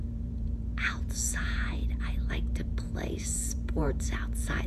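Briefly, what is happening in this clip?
A woman whispering, breathy speech without voice, in several short phrases over a steady low hum.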